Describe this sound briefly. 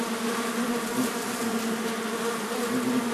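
Honeybee colony buzzing.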